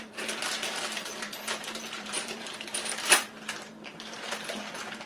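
Plastic-bagged small scooter parts crinkling and clicking as they are handled and lifted out of a cardboard box. One sharp click about three seconds in is the loudest sound.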